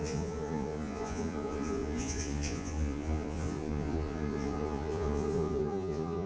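Trolleybus running, heard from inside the cabin: a steady electric motor whine over a low road rumble, with a few short rattles from the body. The whine sags slightly in pitch near the end.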